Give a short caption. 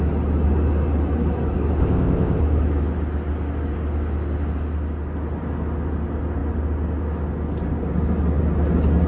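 Steady deep rumble and rushing air noise inside a jet airliner's cabin in flight, from the engines and the airflow.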